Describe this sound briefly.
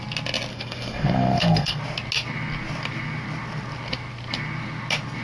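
Plastic Blu-ray/DVD case being handled, with sharp clicks and snaps as discs are pressed on and off the case's centre hubs.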